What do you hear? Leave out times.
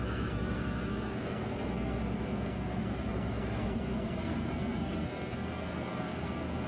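Diesel engine of a Kato rough-terrain crane running steadily while it lowers its hook.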